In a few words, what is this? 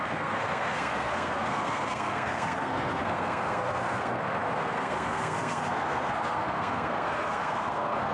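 highway traffic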